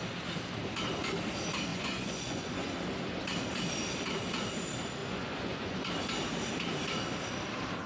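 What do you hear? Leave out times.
A Taroko Express tilting electric multiple unit pulls into the station. Its wheels clack sharply over rail joints and points.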